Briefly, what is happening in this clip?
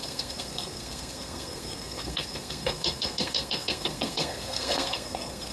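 A small container of glitter powder is shaken and tapped over a plastic mixing cup. It makes faint quick ticking.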